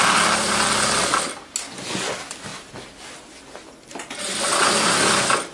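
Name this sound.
sewing machine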